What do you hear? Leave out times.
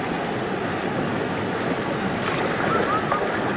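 Steady rush of a mountain stream's flowing water.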